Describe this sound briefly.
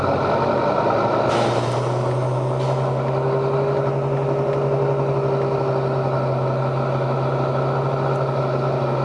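Volvo B9TL double-decker bus heard from inside, its six-cylinder diesel engine and drivetrain running.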